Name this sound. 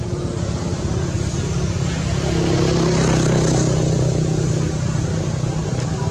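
vehicle engine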